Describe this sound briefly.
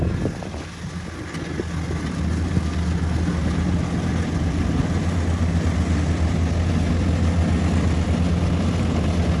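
Diesel engine of a crawler rice combine harvester running steadily while harvesting, a constant low hum with mechanical clatter over it. The sound dips briefly a few times.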